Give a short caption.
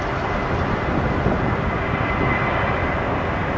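Southwest Airlines Boeing 737's CFM56 turbofan engines at takeoff thrust during the takeoff roll.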